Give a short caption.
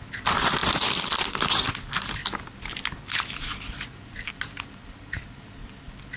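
Thin clear plastic bags crinkling and rustling as they are handled, in short scattered crackles.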